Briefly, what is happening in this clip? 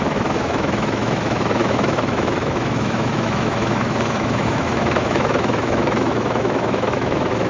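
Helicopter hovering close overhead: loud, steady rotor and engine noise with a thin high whine over it.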